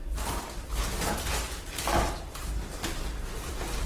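Footsteps on a hard floor, then the rustle of a large woven plastic sack being opened and rummaged through, with one louder knock about two seconds in.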